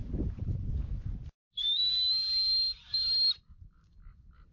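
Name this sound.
whistle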